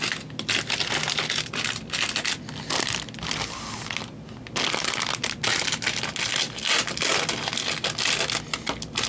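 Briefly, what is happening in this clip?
Foil trading-card packs from a 2023 Prizm football Mega box being torn open and handled: a string of short tearing, rustling and crinkling sounds from the wrappers and cards.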